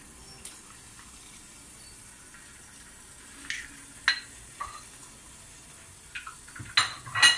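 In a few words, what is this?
dishes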